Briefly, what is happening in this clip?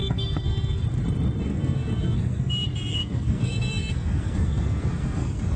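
A long column of motorcycles riding slowly past, many engines running at once in a dense, steady rumble.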